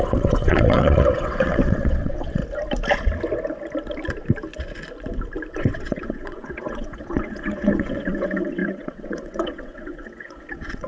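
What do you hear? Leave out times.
Water gurgling and sloshing close to the microphone.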